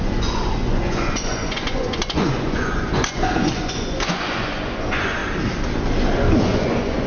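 Metal clanks and clinks of weight plates and gym machines, several sharp knocks in quick succession over a busy background.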